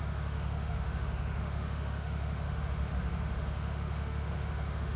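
Engine of an off-road trail vehicle running steadily, an even low drone with no revving.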